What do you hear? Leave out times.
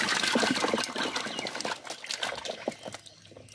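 Live catfish and muddy water tipped from a plastic crate into a plastic drum of water.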